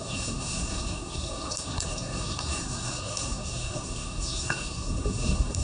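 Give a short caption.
Wooden rolling pin rolling out bread dough on a wooden board in repeated back-and-forth strokes.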